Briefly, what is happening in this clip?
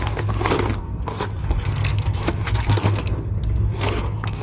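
Aluminum foil crinkling and rustling in irregular bursts as hands roll and press a ground-meat log wrapped in it.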